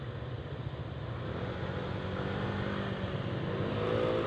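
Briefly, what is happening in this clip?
Motor scooter engines idling steadily in traffic.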